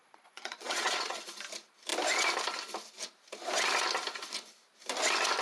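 Recoil starter of a Tecumseh engine on a Snapper Hi Vac push mower being pulled four times, each pull about a second long with short pauses between. The engine does not catch; this is cranking after priming, with no starter fluid.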